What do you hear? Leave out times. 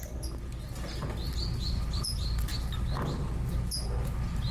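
Lovebirds giving short, high-pitched chirps and squeaks at irregular intervals, over a steady low rumble.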